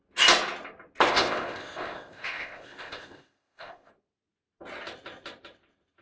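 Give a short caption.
Metal basement door being shut: a scraping rush.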